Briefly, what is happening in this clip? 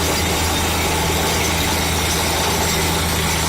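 Truck-mounted down-the-hole (DTH) drilling rig running while drilling: a loud, steady engine and compressed-air noise, the air flushing rock dust up out of the hole.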